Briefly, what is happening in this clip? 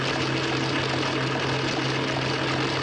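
Steady mechanical drone: a constant low hum under an even hiss, unchanging throughout, with no separate strokes or events.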